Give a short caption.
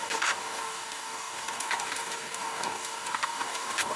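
Hard plastic toy parts being handled and fitted together: scattered clicks and knocks.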